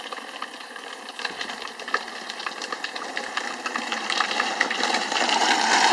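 Hard plastic wheels of a toy ride-on car rolling fast over asphalt, a steady rattle with many small clicks that grows louder from about halfway as it approaches.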